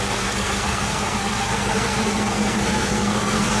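1968 Chevrolet Camaro's numbers-matching 327 V8 idling steadily, purring like a kitten.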